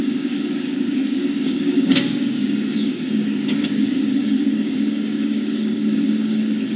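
A steady low machine hum, with two sharp knocks about five seconds apart.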